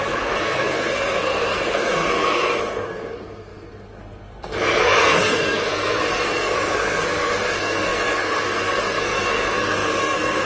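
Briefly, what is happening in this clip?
Handheld hair dryer running steadily as it blow-dries short hair: a loud rush of air with a faint steady motor whine.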